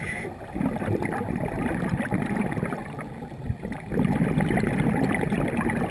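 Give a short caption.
Underwater audio from a diving camera.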